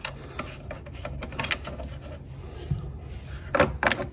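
Plastic snap-on covers of DC bus bars being handled and pulled off: light knocks and rattles, with a cluster of sharp clicks near the end, over a steady low hum.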